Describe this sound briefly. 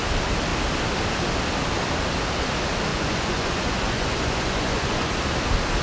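Steady, even rushing noise of outdoor ambience.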